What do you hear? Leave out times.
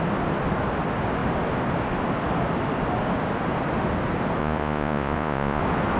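Heavy rain falling in a steady hiss.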